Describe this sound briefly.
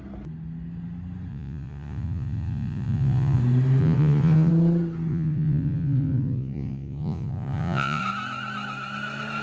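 A run of performance cars, among them a Shelby Mustang, an Audi R8 Spyder and a BMW M3, pulling away one after another.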